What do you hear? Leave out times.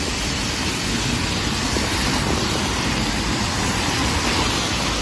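Road traffic on a wet street in the rain: a steady low engine rumble under tyre hiss from the wet road, which swells several times as vehicles pass. A city bus's engine runs close by at the stop.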